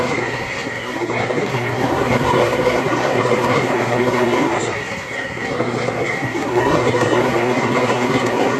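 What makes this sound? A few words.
lathe drilling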